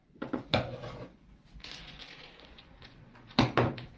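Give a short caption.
Heavy djellaba fabric rustling as it is lifted and moved on a cutting table.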